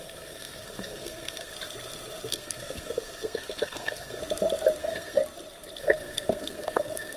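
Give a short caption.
Scuba diver's exhaled air bubbling and rumbling underwater, heard as three gurgling bursts of breath.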